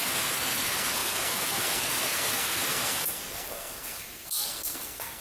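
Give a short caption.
Steady hiss of water falling and spraying down a cave shaft.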